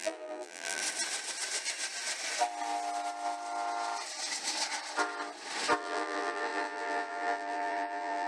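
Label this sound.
train horn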